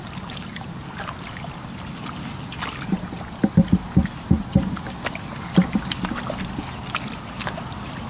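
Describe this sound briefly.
Hands splashing and sloshing in shallow muddy water while groping in the mud for fish, with scattered small wet clicks over a steady high hiss.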